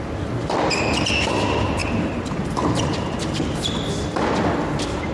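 Tennis rally on an indoor hard court: four sharp knocks of the ball off the rackets and the court, with short high squeaks of tennis shoes on the court between them.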